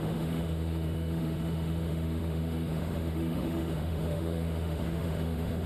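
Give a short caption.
Cessna 152's four-cylinder Lycoming O-235 engine and propeller running steadily in cruise, heard inside the cabin.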